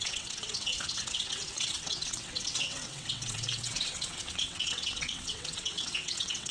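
Besan-battered bread pakoda sandwiches deep-frying in hot oil in an iron kadhai, crackling and sizzling steadily as they are turned with a spatula.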